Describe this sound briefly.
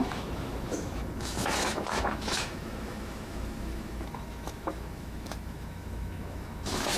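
Sheets of paper rustling as a document is handled and its pages turned, in three short spells.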